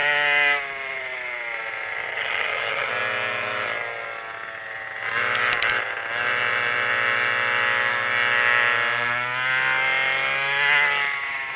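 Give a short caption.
Twin McCulloch 5.3 ci two-stroke chainsaw engines on a racing kart at full race pace.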